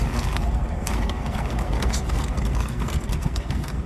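Chewing and food-wrapper handling, faint scattered clicks and rustles, over a steady low hum inside a car cabin.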